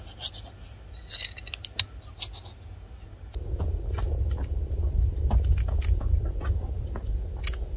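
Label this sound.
stones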